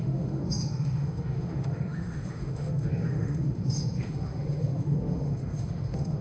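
Birds chirping over a steady low hum. There is a sharp high chirp about half a second in and again about three and a half seconds in, with a run of quick repeated notes between them.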